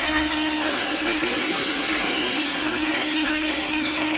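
Steady mechanical hum with an even hiss and one constant low tone, unchanging throughout.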